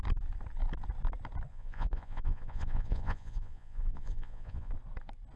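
Downhill mountain bike riding fast over a rough dirt trail, heard from a camera on the bike: a loud, continuous low rumble with wind on the microphone, broken by frequent rattling clicks and knocks from the bike jolting over bumps.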